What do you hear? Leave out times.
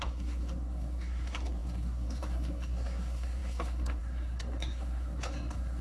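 Scattered light clicks and taps of a serpentine belt being worked by hand onto an LS engine's alternator pulley.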